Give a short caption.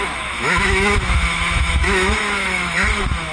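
2011 Yamaha YZ125's two-stroke single-cylinder engine under riding load, revving up and down over and over as the rider works the throttle and gears.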